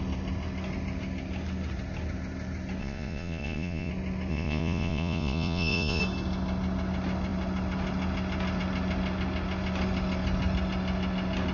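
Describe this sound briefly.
Mobile crane's diesel engine running steadily with a constant hum while it lifts a suspended load.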